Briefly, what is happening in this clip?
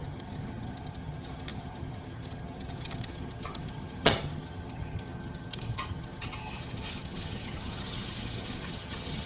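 Korean beef sirloin steak sizzling on a hot steel teppanyaki griddle.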